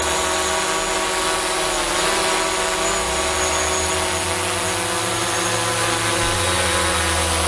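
DJI Mavic Pro quadcopter hovering overhead on LED low-noise propellers, its four motors and props giving a steady buzzing whine made of several tones together. The pitch dips briefly and recovers about two seconds in.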